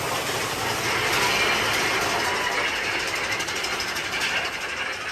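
Mine-train roller coaster running along its track: a steady rumble and rattle of the cars and wheels, easing a little near the end.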